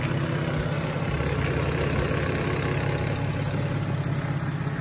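BMW N54 3.0-litre inline-six, converted to a single Precision 6266 ball-bearing turbo with an open cone filter, idling steadily with the hood open.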